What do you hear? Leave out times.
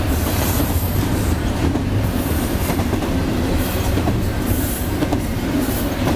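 Double-stack intermodal freight cars rolling past: a steady low rumble of steel wheels on rail, with clickety-clack and clatter from the wheels and cars.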